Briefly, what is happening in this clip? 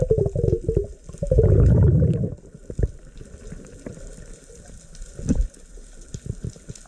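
Underwater water noise picked up by a diver's camera.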